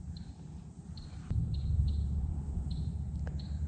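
Outdoor waterside ambience: a low rumble that gets louder after a click about one and a half seconds in, with short, faint high chirps repeating at irregular intervals.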